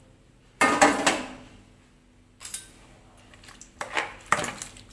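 Kitchen clatter: a loud knock about a second in, then a few light knocks and rattles as hands grip a plastic basin and stir pieces of salted squid soaking in hot water.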